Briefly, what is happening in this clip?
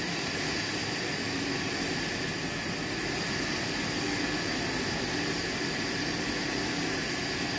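Horizontal band sawmill running steadily as its blade saws through a large padauk log. It makes a continuous high-pitched hiss with several steady whining tones.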